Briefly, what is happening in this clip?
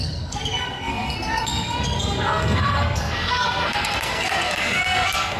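Basketball game in an echoing gym: a ball bouncing on the hardwood court amid scattered shouts and calls from players and spectators.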